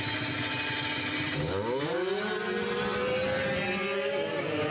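Drag-racing motorcycles held revving at the start line, then launching about one and a half seconds in: the engine pitch climbs steeply as they accelerate down the strip, holds high, and drops near the end.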